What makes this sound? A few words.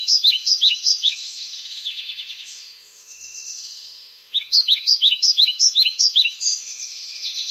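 bird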